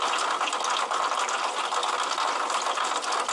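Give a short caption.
Water running from a downspout and splashing onto pavement and into a puddle: a steady, dense crackle of small splashes.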